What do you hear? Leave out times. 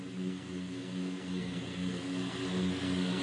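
Scag Cheetah zero-turn mower's engine running with its blades cutting thick field grass.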